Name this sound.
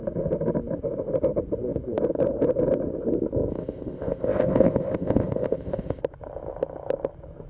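underwater water noise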